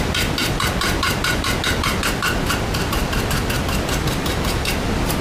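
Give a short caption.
Nearly dry paintbrush worked in quick short strokes.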